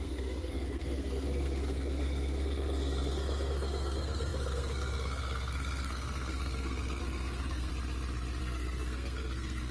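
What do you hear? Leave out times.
Jeep Grand Cherokee Trackhawk's supercharged V8 running with a loud, steady low exhaust drone as it rolls slowly out.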